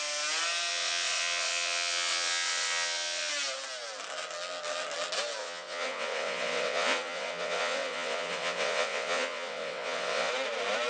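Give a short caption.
Drag-racing ATV engines revving in quick blips at the starting line.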